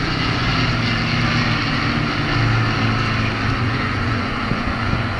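Two Avro Lancaster bombers flying past together, their four-engined Rolls-Royce Merlin V12 piston engines making a steady low drone that swells a little in the middle.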